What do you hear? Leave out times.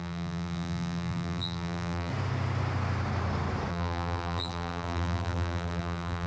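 California ground squirrel giving its alarm call.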